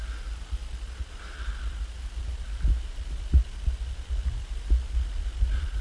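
Low rumble of a handheld GoPro being carried through an empty room, with a few dull thumps of footsteps on the bare subfloor about two and a half, three and a half and four and a half seconds in.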